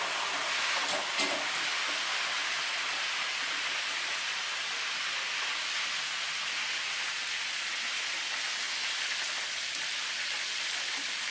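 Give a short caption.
Hot oil sizzling steadily in pans on gas burners.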